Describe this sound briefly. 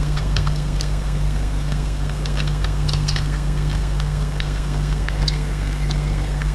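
Computer keyboard typing: irregular, quick keystrokes as lines of code are entered, over a steady low electrical hum.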